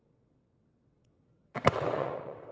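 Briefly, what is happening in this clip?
Aerial firework shells going off with sharp bangs.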